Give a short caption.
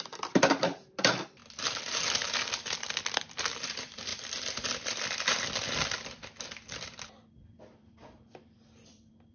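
Iceberg lettuce leaves torn and crunched by hand.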